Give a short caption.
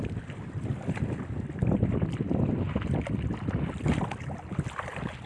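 Shallow water sloshing and lapping as a hand moves in it over stones, with gusts of wind buffeting the microphone.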